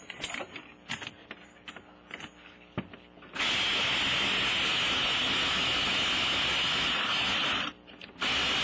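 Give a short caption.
SKIL drill driving in the cylinder head bolts of a 70 cc scooter engine, running in three bursts.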